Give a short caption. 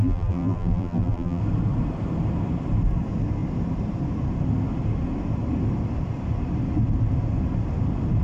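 Steady low rumble of a car driving, heard from inside the vehicle.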